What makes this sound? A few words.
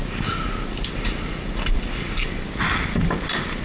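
footsteps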